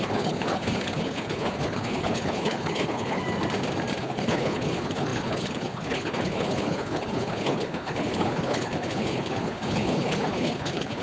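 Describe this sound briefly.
Heavy rain falling steadily, a dense even hiss with no letup.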